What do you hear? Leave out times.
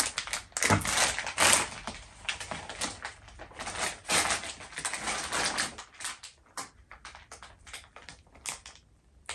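Footsteps crunching and scuffing over debris on a littered floor, with dull thumps.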